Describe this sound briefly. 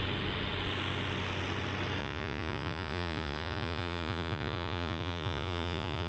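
Ford County 1184 TW tractor's six-cylinder diesel engine running steadily under load while pulling a six-furrow plough.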